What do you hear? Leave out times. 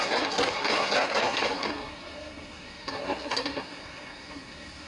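Heavy construction rig hammering.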